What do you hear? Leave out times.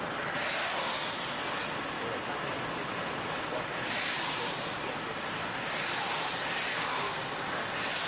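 Steady road and engine noise inside a car driving on a wet road in the rain.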